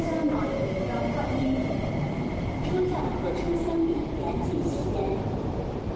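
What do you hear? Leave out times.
MTR Tuen Ma Line electric train at a station platform: a steady rumble.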